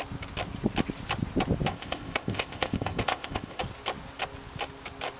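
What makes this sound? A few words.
clicking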